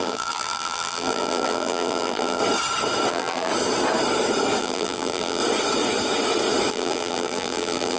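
Coleman 200A pressurized white-gas lantern burning with a steady hiss after being lit, with a light click under half a second in as it is handled.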